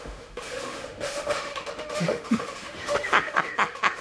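Kittens batting an empty cardboard paper-towel tube across a vinyl kitchen floor: light knocks and scuffles, coming as a quick run of short clicks in the second half.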